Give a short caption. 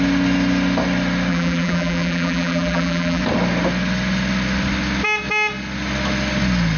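Toro Workman 3200 utility vehicle's engine running.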